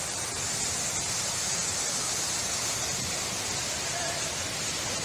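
Floodwater from a rain-swollen river pouring into an open-cast coal mine pit: a steady, loud rushing of water.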